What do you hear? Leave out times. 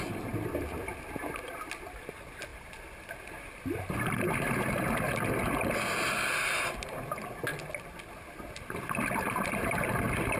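Scuba diver breathing through a regulator underwater.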